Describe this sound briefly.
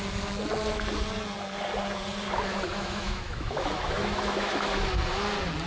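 Boat's outboard motor running steadily at low speed.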